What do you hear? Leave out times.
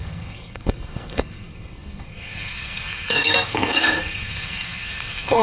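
A spoon stirring boiled sweet corn kernels in a pan, with a few light ticks.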